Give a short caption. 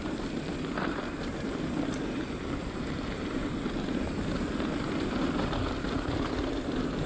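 Mountain bike descending a dry dirt singletrack: a steady rush of wind and tyre noise, broken by scattered clicks and rattles from the bike over bumps.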